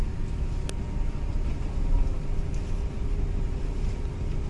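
Steady low rumble of a moving bus, engine and road noise heard from inside the passenger cabin, with a faint steady hum over it. A single sharp click comes about a second in.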